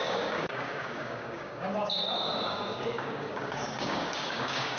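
Table tennis in a large sports hall: the ball clicking off bats and tables in rallies, with voices in the hall and a few short high-pitched squeaks.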